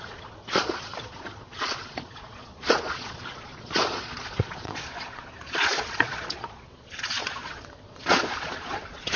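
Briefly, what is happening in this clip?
Muddy water being bailed from a small pool with a plastic bucket.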